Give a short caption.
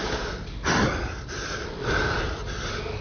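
Heavy breathing in an even rhythm over a steady rolling rumble, broken by a few sharp knocks.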